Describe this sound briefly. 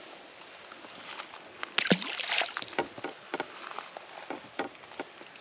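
Steady rush of shallow creek water.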